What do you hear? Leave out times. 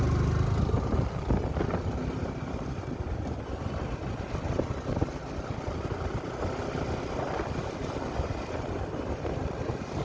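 Sport motorcycle's engine running as the bike gathers speed on the road, mixed with wind rushing over the microphone.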